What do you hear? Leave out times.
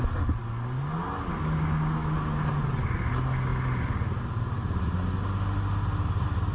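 Kawasaki stand-up jet ski engine running hard, its pitch climbing and dropping as the throttle changes, over a hiss of water spray.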